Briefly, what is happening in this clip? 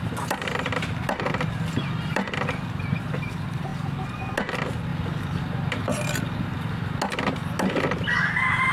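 Meat cleaver chopping through frog legs and carcasses onto a wooden chopping block.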